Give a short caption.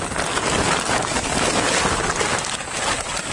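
Woven plastic fertilizer sack rustling and crinkling as it is handled close up while large rohu fish are packed into it: a dense, crackly scrunching. A steady high-pitched whine runs behind it.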